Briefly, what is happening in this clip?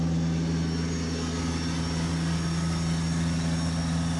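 Kubota BX1870 sub-compact tractor's three-cylinder diesel engine running at a steady speed while the tractor pushes snow with its front plow; the engine note holds nearly constant, with only slow, gentle swells as the tractor moves nearer and farther.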